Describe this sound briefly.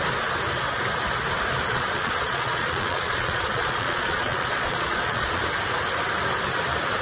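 Small waterfall pouring into a creek pool.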